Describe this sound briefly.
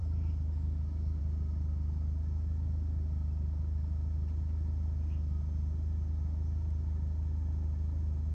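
Steady low rumble of a 4x4's engine running at low, unchanging revs while crawling over rocks, with a few faint short chirps above it.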